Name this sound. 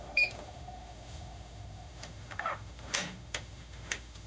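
floppy drive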